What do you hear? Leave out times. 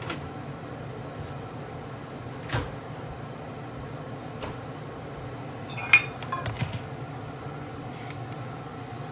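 Kitchen clatter of cookware being handled: a metal pot lid and a mixing bowl knocking and clinking a few times.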